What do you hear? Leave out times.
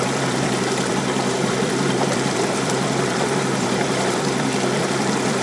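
Bass boat moving slowly across the lake: a steady rush of water along the hull over a low, even motor hum.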